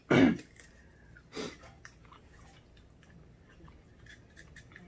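A single cough about half a second in and a shorter breath a second later, then faint scattered clicks of kitchen scissors snipping through king crab shell.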